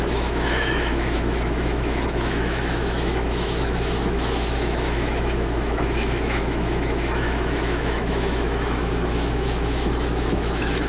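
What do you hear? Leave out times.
Stain-soaked cloth rubbed back and forth along wooden cabinet trim, a faint rubbing, over a steady low hum.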